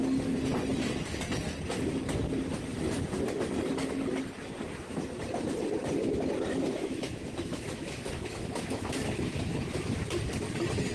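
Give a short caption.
Passenger train running at speed, heard from inside a moving carriage: a steady rumble with the wheels clattering over the rail joints.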